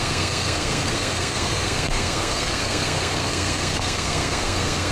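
Steady microphone hiss with a faint low hum, broken by one sharp click about two seconds in and a fainter click near four seconds.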